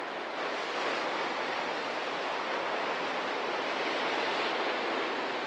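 Ocean surf washing on the shore: a steady rush of waves that swells a little about a second in.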